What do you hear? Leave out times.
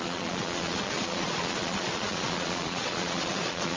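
Waterfall cascading over boulders: a steady, unbroken rush of falling and churning water.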